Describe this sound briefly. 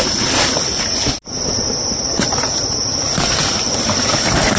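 Steady high-pitched drone of insects.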